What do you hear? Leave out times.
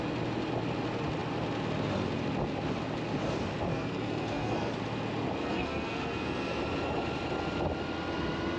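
Motor scooter riding, a steady rush of wind and engine noise with a faint whine.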